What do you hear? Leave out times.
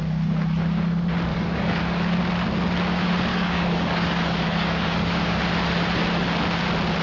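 ATV engine running at a steady pitch while riding, with wind noise on the microphone.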